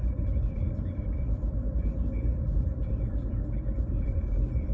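Road noise inside a moving car's cabin: a steady low rumble of tyres and engine, with a faint steady hum above it. A brief sharp click sounds right at the start.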